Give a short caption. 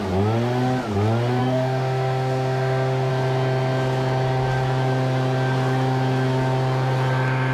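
ECHO PB-8010 backpack leaf blower's two-stroke engine running loud at full throttle, with air rushing through the tube.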